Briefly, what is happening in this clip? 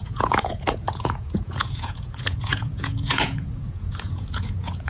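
A shepherd-mix puppy chewing a bone.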